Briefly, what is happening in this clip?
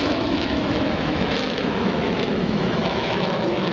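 Jet fighter flying overhead: a loud, steady rush of jet engine noise with a crackling edge.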